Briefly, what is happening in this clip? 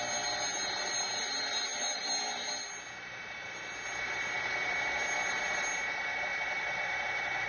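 Surface grinder running with the phase converter that powers it, a steady whine.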